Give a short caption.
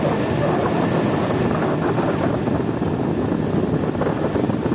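Heavy construction machinery running steadily: the diesel engines of a crawler crane and piling rig make a continuous drone.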